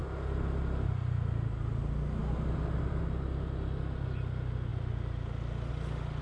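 Motor scooter riding along a road: a steady low rumble of the small engine, wind and road noise.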